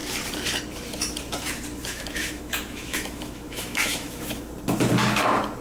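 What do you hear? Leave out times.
Packaging being handled by hand: paper manuals rustling and a small cardboard box being opened, with scattered light clicks and taps.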